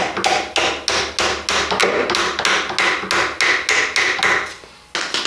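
Rapid, even mallet blows, about three a second, knocking a half-inch wooden dowel through a trestle table's upper support; after a short pause near the end, two or three more blows.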